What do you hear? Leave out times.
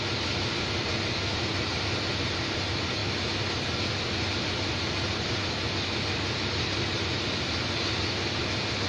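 Diesel locomotive engine idling steadily with a constant low hum while the train stands at the platform.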